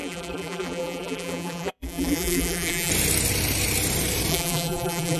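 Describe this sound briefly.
Busy road traffic: motor vehicles running past.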